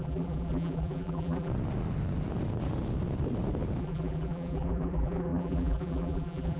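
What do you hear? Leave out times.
Wind rushing over the camera microphone on a moving motorcycle, with the Kawasaki Z650's parallel-twin engine running underneath.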